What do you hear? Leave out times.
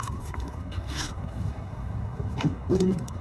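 Scraping and rubbing handling noises close to the microphone from hands, jacket sleeve and fishing gear while a caught chain pickerel is held.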